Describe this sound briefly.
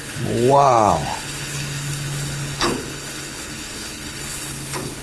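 Marinated char siu pork sizzling steadily on a hot grill.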